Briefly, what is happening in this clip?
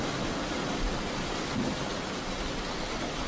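Heavy rain pouring onto a car's roof and windshield, heard from inside the cabin as a steady hiss, with low rumbles swelling up several times.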